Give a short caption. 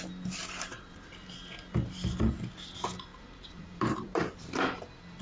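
A plastic Perwoll liquid-detergent bottle being handled and its cap unscrewed: a run of light plastic rustles and clicks.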